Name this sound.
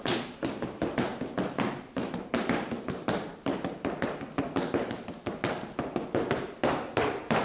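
hand claps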